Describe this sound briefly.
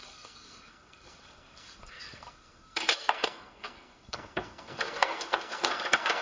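A cloth rubbing a nonstick frying pan dry.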